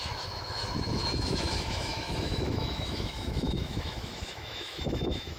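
Electric ducted-fan whine of a Freewing 90 mm F/A-18 model jet flying past overhead: a thin high whine that slowly sinks a little in pitch, over low gusting rumbles that are loudest about five seconds in.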